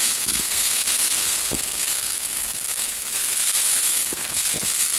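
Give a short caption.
Foil emergency space blanket crinkling and crackling as it is unfolded and shaken out.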